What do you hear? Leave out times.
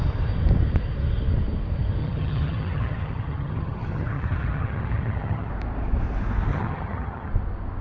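Eclipse 500 very light jet's twin turbofan engines at takeoff power.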